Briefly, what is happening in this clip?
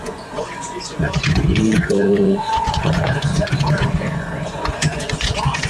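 Typing on a computer keyboard: quick, irregular keystroke clicks as names are typed in.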